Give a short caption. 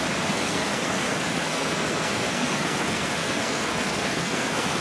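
Waterfall pouring over rock into a shallow plunge pool: a steady, unbroken rush of falling water.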